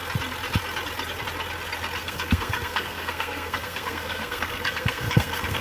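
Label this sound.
tractor engine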